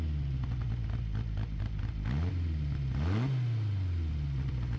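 Reliant 750cc four-cylinder race engine idling in the car, with the throttle blipped so the revs jump up and fall back, once at the start and again about two and three and a half seconds in.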